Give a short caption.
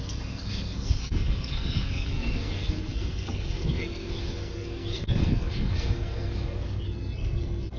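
A flock of birds calling over the water, many short high chirps overlapping, over a steady low rumble.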